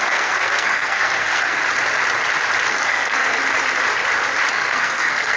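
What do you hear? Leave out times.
Large crowd applauding steadily, a dense, unbroken clapping.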